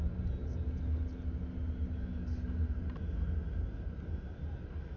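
Car cabin noise while driving: a steady low rumble of engine and road, with a light click about three seconds in.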